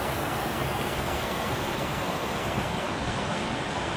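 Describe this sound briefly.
Mountain creek rushing over rocks: a steady, unbroken rush of water.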